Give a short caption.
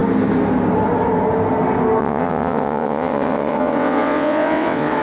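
Road-racing motorcycle engines at high revs as several bikes run through a corner, more than one heard at once.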